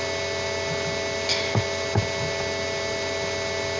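Four sharp computer-mouse clicks, a pair a little before the middle and a pair near the end as the quiz answer is submitted, over a steady electrical hum.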